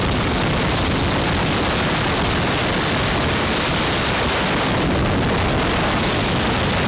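Loud wind rush on the microphone of a Yamaha Road Star cruiser motorcycle riding at highway speed, over the steady drone of its V-twin engine.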